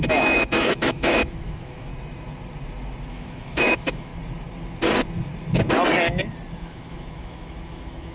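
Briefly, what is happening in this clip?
Steady low hum of running plant machinery on a plastic cap production line, broken by several short sounds, some of them brief voices.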